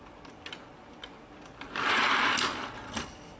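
Two die-cast toy cars rolling fast down a plastic race track: a short, loud rolling rush about one and a half seconds in, with sharp clicks as they reach the end of the track.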